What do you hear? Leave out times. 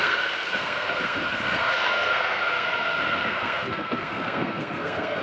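Airbus A350-900's Rolls-Royce Trent XWB jet engines rumbling as the airliner lands and rolls out.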